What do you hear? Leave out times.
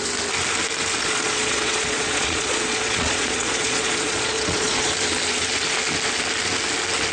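Batter-coated chicken pakoda pieces deep-frying in hot oil in a steel kadai: a dense, steady sizzle and crackle of bubbling oil.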